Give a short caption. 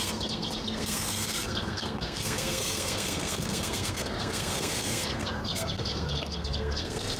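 Aerosol chain lubricant hissing from a spray can onto a motorcycle drive chain.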